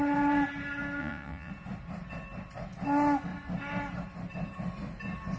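Norfolk & Western No. 475's steam whistle sounding for a grade crossing: a long chord-like blast ends about half a second in and a short blast follows about two and a half seconds in, over the steady chuffing of the 4-8-0 steam locomotive working as it approaches.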